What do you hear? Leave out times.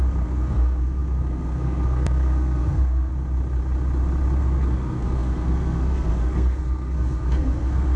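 Volkswagen Amarok pickup driving slowly over an off-road course, its engine and drivetrain giving a deep, steady rumble.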